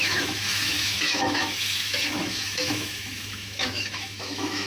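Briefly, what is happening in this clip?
A metal spatula stirring and scraping in a metal wok of jengkol stew, the sauce sizzling over the gas flame after water has just been added.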